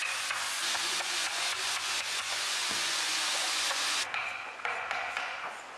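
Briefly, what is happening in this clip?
A hand chisel scraping and paring Indian rosewood (sheesham) as a ladle is carved.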